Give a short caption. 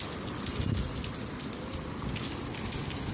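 Steady rain falling on a concrete rooftop, with scattered drips.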